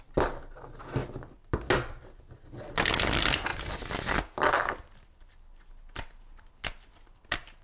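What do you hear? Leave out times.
A deck of tarot cards being shuffled by hand: the cards slide and tap against each other.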